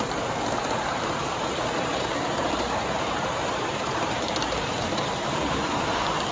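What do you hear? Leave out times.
Gauge 1 live-steam model of a New South Wales 38 class locomotive running past on the track, with a steady hiss of steam that grows louder as it approaches.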